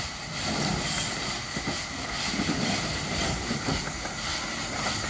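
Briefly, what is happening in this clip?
W.G. Bagnall saddle tank steam locomotive moving slowly past.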